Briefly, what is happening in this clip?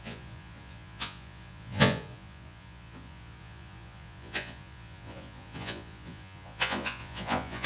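Kitchen utensils being handled on a counter: scattered clicks and knocks of a plastic bowl, strainer and jug.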